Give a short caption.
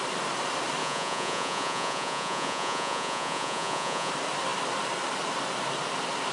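Optimus 8R petrol stove's burner running with a steady hiss as the vaporised fuel burns.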